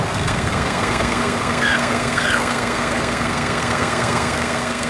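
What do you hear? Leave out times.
Camera shutter clicks over a steady hiss with a faint low hum.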